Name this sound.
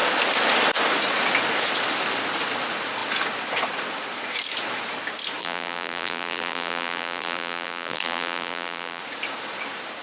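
socket tool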